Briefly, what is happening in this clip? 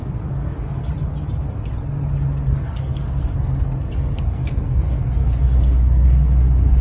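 Low rumbling noise on the camera's microphone with a few faint ticks as a cat rubs against the camera's monopod.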